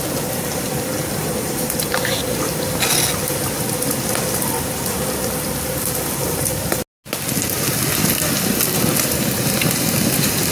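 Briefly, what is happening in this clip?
Tire track eels sizzling on a hot flat stone over a wood fire, with many small pops and crackles.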